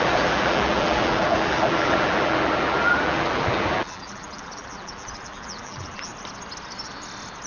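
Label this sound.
traffic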